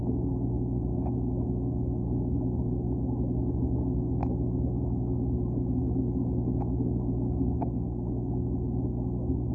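Steady low mechanical hum with four sharp clicks about a second or more apart: a figure 8 puffer crunching the shells of ramshorn snails.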